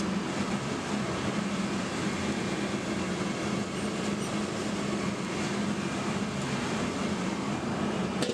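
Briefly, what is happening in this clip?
Steady machine roar with a low hum, as of shop equipment running.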